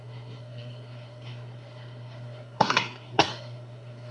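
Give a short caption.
Dishes and cutlery clinking and clattering on a table as a meal is set out, a series of separate knocks and scrapes.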